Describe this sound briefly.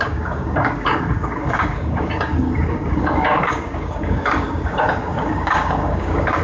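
Small children's park train running on its track, with a low rumble and sharp metallic clicks from its wheels over the rail joints.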